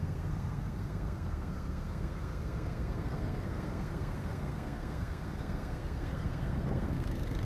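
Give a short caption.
Steady road traffic noise, vehicle engines running, with a heavy low rumble throughout.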